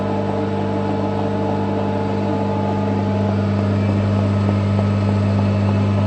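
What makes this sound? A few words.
orbital welder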